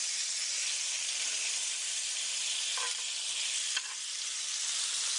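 Bell pepper and asparagus pieces sizzling in hot oil in a cast iron skillet as they char, a steady hiss, with two faint clicks about three and four seconds in.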